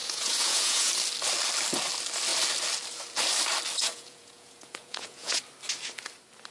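Plastic bubble-wrap packaging crinkling and rustling as a 360 mm water-cooling radiator is unwrapped and pulled from its box, followed in the second half by a few scattered light clicks and knocks as it is handled and set down.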